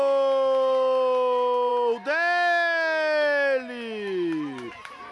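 Commentator's long, drawn-out 'goool' goal shout: one held call lasting about three and a half seconds, sinking slightly in pitch, then a second shorter call that slides down and fades out.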